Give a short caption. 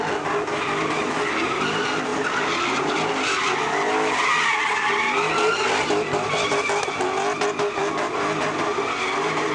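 Cars doing donuts and drifting, engines held at high revs with the pitch wavering as the throttle is worked, over continuous tyre squeal as the rear wheels spin on the asphalt.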